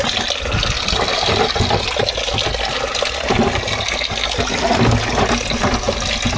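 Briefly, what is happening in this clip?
Spring water pouring steadily from a pipe outlet and splashing into a shallow pool, with irregular sharper splashes.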